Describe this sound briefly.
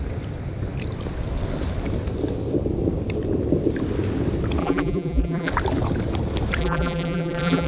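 Soft water lapping and small splashes around a float tube as a trout is let back into the lake by hand, with scattered faint clicks and rustles of handling.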